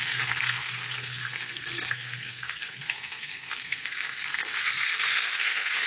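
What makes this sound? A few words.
frying fish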